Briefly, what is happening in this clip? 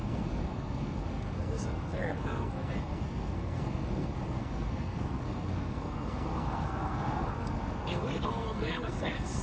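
Steady road and engine noise inside a moving car's cabin, a low rumble at highway speed.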